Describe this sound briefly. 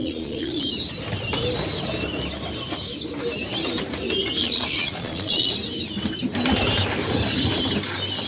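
A flock of domestic pigeons cooing continuously in their loft, with steady high-pitched chirping above the cooing.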